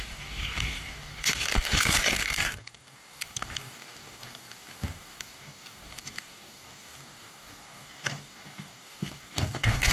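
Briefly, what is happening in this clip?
Rushing and knocking from an Air Hogs toy plane carrying a GoPro as it is launched, flown and lands in grass.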